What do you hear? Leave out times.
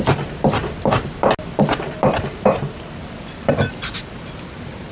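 Chef's knife chopping on a cutting board: irregular knocks while mincing soaked sea staghorn seaweed (cheonggak), a quieter stretch.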